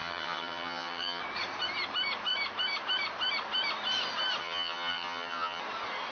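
A gull calling: a rapid run of about a dozen repeated yelping notes, about four a second, starting about a second in and stopping near the end, over a steady background hiss.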